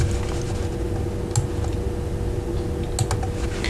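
A few faint, sharp clicks, scattered singly through the pause, over a low steady hum and room noise.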